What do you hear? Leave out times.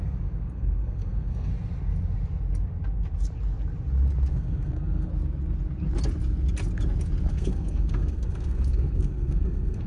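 Low, steady rumble of a 2009 Ford Crown Victoria Police Interceptor's V8, heard from inside the cabin, with light clicks and rattles scattered through.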